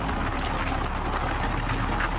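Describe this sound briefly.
Motorcycle riding along in fifth gear, heard from a camera on the bike: a steady rush of wind and road noise over the engine.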